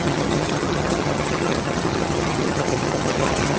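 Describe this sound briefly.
Heavy rain falling steadily onto a flooded street, a constant even hiss of drops hitting the floodwater.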